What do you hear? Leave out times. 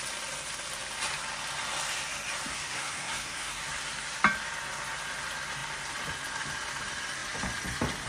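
Raw chicken sizzling as it fries in red curry paste and a little coconut milk, being stirred, with a few sharp clinks of the stirring utensil against the pan.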